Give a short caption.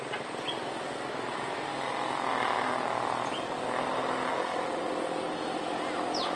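Steady distant rumble of a twin-engine jet airliner landing and rolling out along the runway. Birds call over it.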